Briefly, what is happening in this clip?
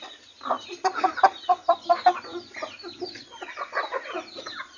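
Free-range hens and roosters clucking on and off.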